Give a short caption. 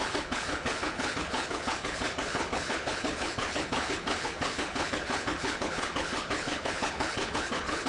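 1917 Avery tractor's engine running hard under heavy belt load, a fast, steady, even beat of knocks and exhaust.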